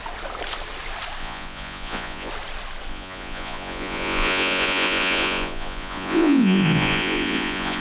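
A woman's deep breath in, followed about six seconds in by a short voiced sighing exhale that falls in pitch.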